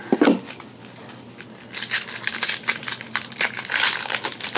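A sharp knock about half a second in, then a trading-card pack's wrapper crinkling and tearing as it is ripped open.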